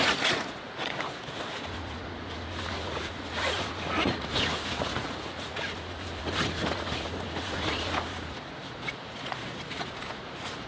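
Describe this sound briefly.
Helinox camping cot being unpacked and assembled: nylon fabric rustling, with an irregular series of sharp clicks and knocks as the aluminium pole sections and legs are fitted together.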